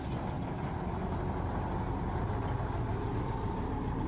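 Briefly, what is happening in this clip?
Heavy trucks driving past close by on a rough road, their diesel engines rumbling steadily.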